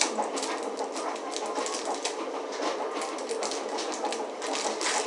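Plastic candy wrapper crinkling and crackling as it is handled and pulled open by hand, a dense run of small sharp crackles.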